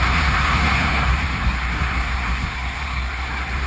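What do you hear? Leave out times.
Honda Transalp V-twin motorcycle riding along a gravel road, heard from a camera mounted on the bike: a steady rush of wind and tyre noise over the engine's low drone.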